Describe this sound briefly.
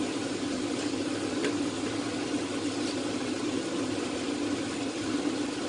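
Steady sizzle of a stir-fry cooking in a steel wok over a gas burner.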